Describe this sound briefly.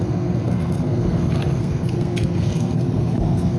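A steady low hum with a faint steady tone, like a running fan or appliance.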